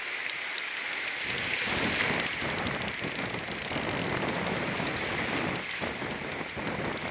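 Wind buffeting the microphone over breaking surf and fizzing foam, the rumble gusting harder about one and a half seconds in.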